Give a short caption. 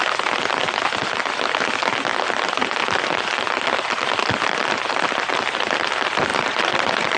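Steady, dense patter of rain falling on surfaces, even throughout.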